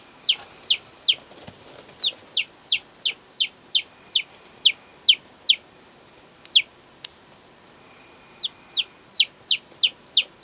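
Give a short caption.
Day-old Light Sussex chicks peeping.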